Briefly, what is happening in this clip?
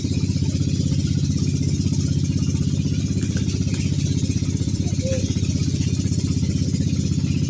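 A small engine running steadily at an even idle.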